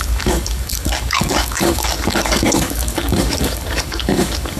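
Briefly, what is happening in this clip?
Close-miked chewing of a mouthful of rice and food, with wet mouth clicks and irregular crunches.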